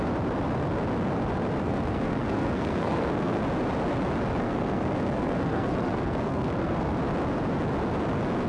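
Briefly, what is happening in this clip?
Steady loud rush of airflow over an action camera mounted on a Multiplex EasyStar RC foam model plane in flight, an even noise with no changes.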